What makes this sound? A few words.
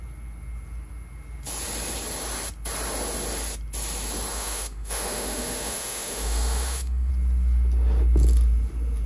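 airbrush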